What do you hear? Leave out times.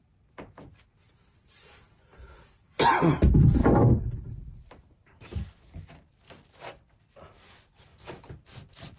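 Wooden boards knocked and set down on a plywood floor: four loud knocks spread through.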